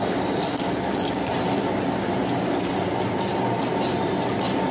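Bare fingers mixing rice and curry on a plate, then a mouthful being eaten: soft wet squelches and a few faint clicks over a steady low background noise.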